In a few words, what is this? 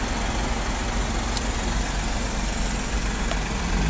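traffic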